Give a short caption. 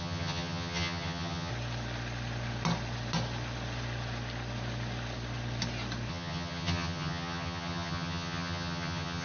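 Yardlong beans and pork belly sizzling in a nonstick wok, with a plastic spatula stirring and tapping against the pan in scattered clicks.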